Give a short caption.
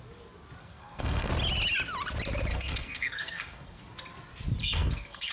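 A flock of budgerigars chattering and chirping in several bursts, with wings flapping as birds fly about the aviary.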